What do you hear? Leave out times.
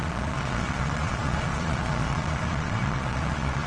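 Fiatagri-Laverda 3890 R rice combine harvester on steel tracks running steadily while harvesting rice: a continuous deep engine drone mixed with the noise of the header and threshing machinery.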